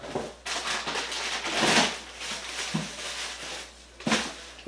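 Rustling handling noises swelling over about two seconds, then a single sharp knock a little over four seconds in.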